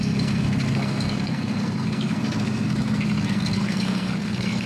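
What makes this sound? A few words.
tank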